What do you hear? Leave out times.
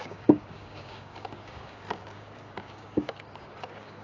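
Scissors cutting through a thin cardboard Pop-Tarts box: a series of sharp snips and crunches at irregular intervals.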